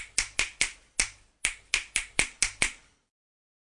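Sampled finger snaps from EZdrummer 2's one-shot pad, triggered about a dozen times at an uneven pace and stopping about three seconds in.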